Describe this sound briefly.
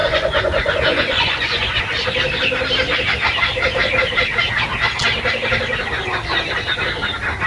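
Laughing kookaburras calling together in a rapid, rolling laugh of fast repeated notes.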